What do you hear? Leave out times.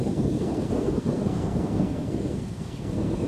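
A horse cantering in a sand arena.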